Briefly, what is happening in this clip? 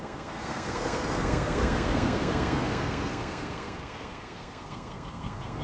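Ocean surf.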